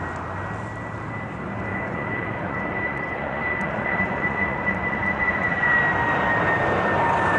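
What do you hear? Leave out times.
Boeing 747 freighter on final approach, the noise of its jet engines growing steadily louder as it nears.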